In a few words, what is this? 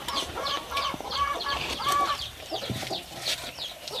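chicken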